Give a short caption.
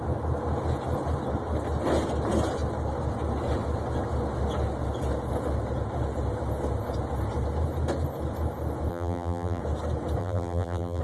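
1972 Oldsmobile 442's V8 engine and exhaust running as the car is driven, a steady low pulsing throb heard from inside the cabin.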